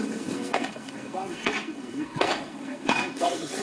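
Four sharp knocks, each a single short crack, a little under a second apart, over low murmuring voices.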